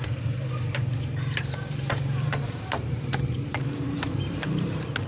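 Footsteps climbing concrete stairs, sharp slapping steps about twice a second, over a low steady hum.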